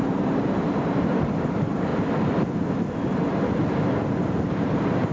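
Steady in-flight cockpit noise of a Buccaneer II amphibious ultralight during a dead-stick descent: an even, low drone with rushing air.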